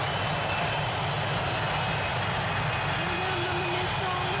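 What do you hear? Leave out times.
Jet aircraft engine noise: a loud, steady rush with a thin whine that slowly glides up and down in pitch as a jet flies past.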